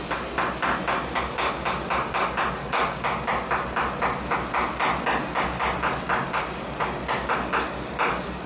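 Chalk writing on a chalkboard: a steady run of short taps and scrapes of the chalk stick on the board, several a second, as a line of text is written.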